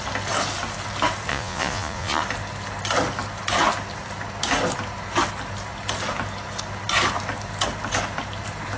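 Thick paneer curry being stirred with a slotted spatula in a non-stick frying pan: irregular wet squelches and scrapes, about one or two a second, over a steady low hum.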